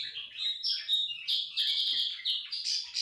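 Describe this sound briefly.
Ciblek sawah (plain prinia) calling.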